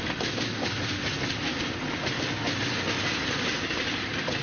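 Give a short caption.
Double-stack intermodal well cars of a freight train rolling past, loud and steady, their wheels clattering and pounding as they cross the railroad diamond in a dense, unbroken stream of knocks.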